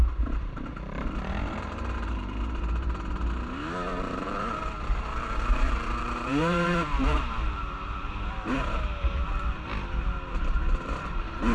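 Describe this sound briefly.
Off-road vehicle engine revving up and down with the throttle while being ridden.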